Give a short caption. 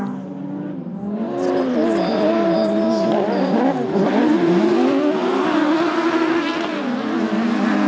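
Autocross race car engines at full throttle, one car after another, their pitch repeatedly rising and dropping through revving and gear changes.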